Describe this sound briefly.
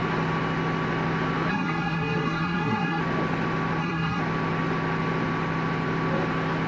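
Standing diesel passenger train idling with a steady drone.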